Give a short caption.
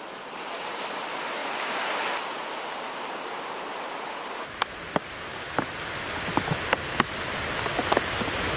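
A steady rush of breaking surf runs for most of the stretch.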